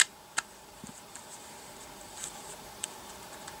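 Clicks and taps of an iPhone 4's glass back panel being fitted onto the phone's frame: three sharp clicks in the first second, then a few faint ticks as it is pressed into place.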